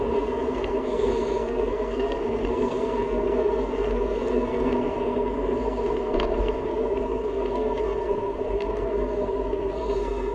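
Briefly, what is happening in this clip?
Wind and road noise from a bicycle rolling steadily along asphalt, picked up by a camera on the bike: a constant low rumble with a steady droning hum over it.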